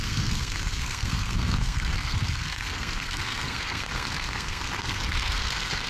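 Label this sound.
frying fish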